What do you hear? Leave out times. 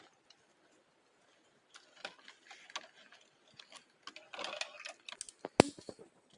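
Plastic bags crinkling and rustling as they are handled at a tree branch, with scattered sharp clicks.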